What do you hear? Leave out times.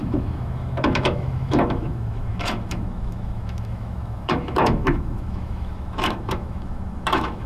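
Hand ratchet clicking in irregular runs of short clicks as the tail light's mounting screws are turned snug into plastic by hand.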